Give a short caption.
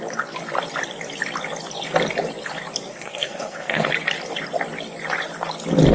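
Water trickling and splashing in a small bird pond, in irregular little splashes.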